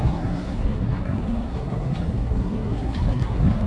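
Steady low rumble of a boat at sea, with wind buffeting the microphone.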